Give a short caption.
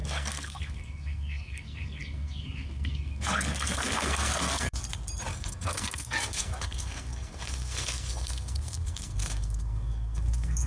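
Water pouring from a garden hose into a plastic tub of water, a steady rushing noise that stops and starts again.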